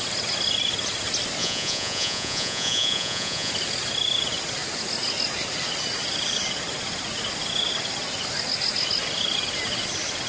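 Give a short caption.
Insects chirping in a steady chorus.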